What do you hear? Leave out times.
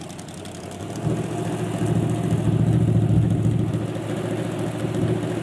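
Naturally aspirated drag-race Ford pickup engine idling.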